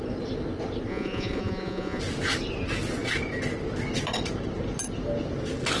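Steady low background hum with a few scattered light clicks and clinks and some brief high chirps, and one sharper click near the end.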